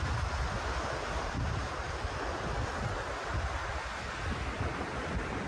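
Steady hiss of surf breaking on a sandy beach, with low gusts of wind buffeting the microphone.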